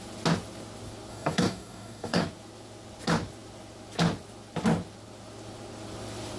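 Sharp knocks, about eight over five seconds at uneven spacing, then they stop, over a faint low steady hum.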